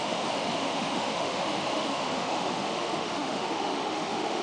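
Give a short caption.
Shallow rocky river rushing over boulders in small whitewater rapids: a steady, even rush of water.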